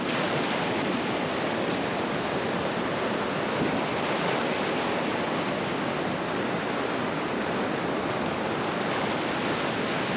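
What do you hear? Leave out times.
Ocean surf breaking and washing up a sand beach: a steady rush of water that swells and eases as the waves come in.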